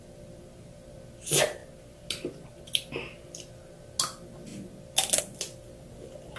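Hard sugar shell of a tanghulu candied strawberry cracking and crunching as it is bitten and chewed. A string of sharp crackles, the loudest about one and a half seconds in, others scattered after it.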